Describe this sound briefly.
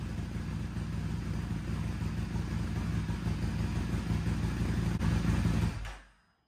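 Buell 1125CR's liquid-cooled V-twin engine running steadily.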